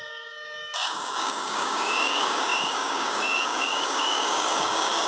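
Used Japanese 100 V corded electric drill switched on and running, rising to full speed about half a second in and then running steadily with a high motor whine. It runs very smoothly.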